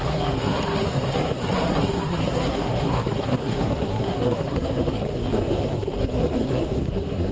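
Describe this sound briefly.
Onboard sound of a 2008 Subaru Impreza 2.5i at speed: a loud, steady, dense rumble of engine, tyre and wind noise on the car-mounted camera's microphone, with no distinct engine note standing out.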